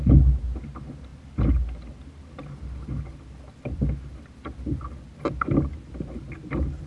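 Choppy sea water slapping and lapping against a fishing kayak's hull, with irregular knocks and low thumps.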